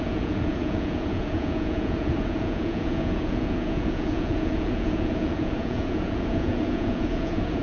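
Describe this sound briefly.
Interior noise of an MP14 rubber-tyred Paris metro train running through a tunnel: a steady rumble with a faint, even hum.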